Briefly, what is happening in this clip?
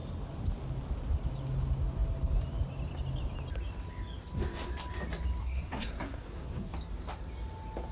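Birds chirping and singing, faint, over a low rumble.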